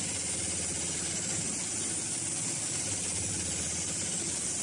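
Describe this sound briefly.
HighTex MLK500-2516 heavy-duty CNC sewing machine running steadily, stitching ratchet-strap webbing, with a constant high hiss over the machine noise.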